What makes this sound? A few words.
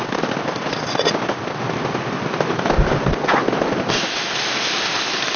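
rain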